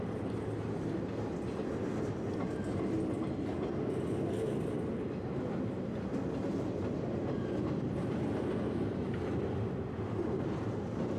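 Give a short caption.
Double-stack intermodal container train rolling past at close range: a steady rumble of steel wheels on rail, with repeated clacks of the wheelsets over rail joints.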